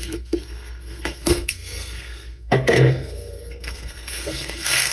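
Scissors snipping through a ribbon, a few sharp clicks, then a dull thunk about two and a half seconds in, and the rolled canvas rustling as it is unrolled near the end.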